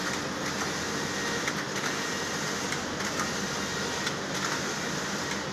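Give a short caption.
Computerized flat knitting machines running: a steady mechanical din with a few steady hum tones and faint clicks scattered through it.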